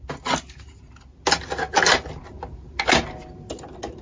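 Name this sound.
cassette player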